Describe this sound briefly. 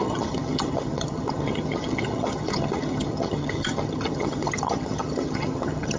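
A person chewing raw sea squirt, soft wet mouth clicks at irregular intervals.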